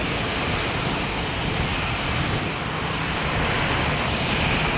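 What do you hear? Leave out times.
Steady airport and road traffic noise: a constant rumble of vehicles and aircraft engines with a faint low engine hum.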